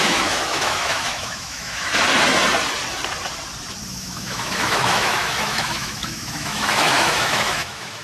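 Small waves washing onto a rocky, pebbly shore, rising and falling four times about every two and a half seconds, then stopping abruptly near the end.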